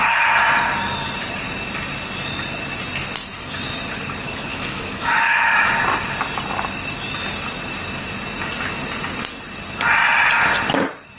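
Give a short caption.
Small spring-loaded multi-tool scissors (Leatherman Wave+) cutting through nylon paracord.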